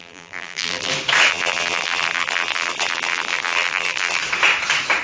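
A small group of people clapping. The applause starts about a second in and dies away near the end.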